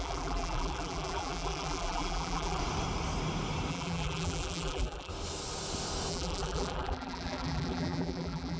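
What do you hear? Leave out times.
A Class 158 diesel multiple unit runs into the station, its engine and wheels on the rails growing louder as it approaches.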